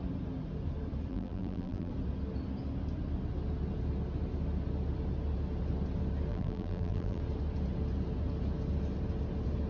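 Inside a 2008 New Flyer DE40LFA diesel-electric hybrid bus under way: the steady low rumble of its Cummins ISL diesel and hybrid drive, with road noise. A steady hum comes in about three and a half seconds in.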